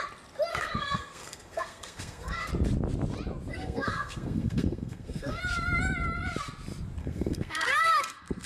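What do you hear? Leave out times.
Young children squealing and calling out in play, in short high voices that rise and fall, with a few long drawn-out shrieks. A low rumble on the microphone comes and goes.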